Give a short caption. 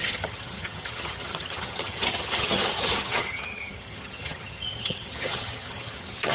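Scattered sharp knocks, four of them loud.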